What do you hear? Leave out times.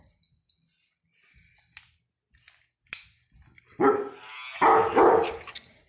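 Pit bull barking in play, in bursts.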